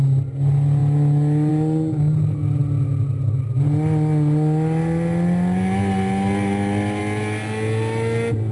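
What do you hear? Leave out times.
Car engine heard from inside the cabin on a track lap.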